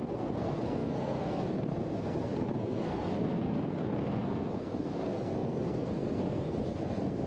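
Steady wind buffeting the microphone on a bass boat running at speed, with the Mercury 200 HP Pro XS four-stroke outboard and the water rushing under the hull beneath it.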